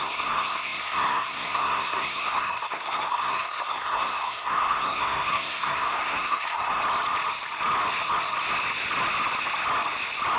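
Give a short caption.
Strong wind buffeting the microphone, with water rushing and splashing along the hull of a 1962 Sunfish sailboat driven hard by gusty wind. The loud rushing noise swells and dips with the gusts.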